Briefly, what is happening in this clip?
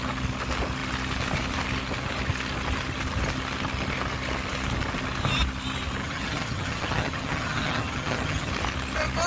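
Dune buggy engine running at a steady speed under way on sand, heard from on board over rushing wind noise.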